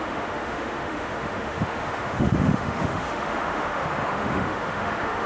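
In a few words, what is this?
wind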